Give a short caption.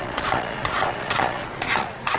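Chinese cleaver slicing a peeled potato on a plastic cutting board.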